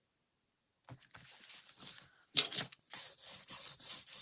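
Paper being rubbed flat against a book page with a small scraper, smoothing down freshly glued collage paper. It makes a run of scratchy rubbing strokes starting about a second in, with a louder paper crinkle about two and a half seconds in.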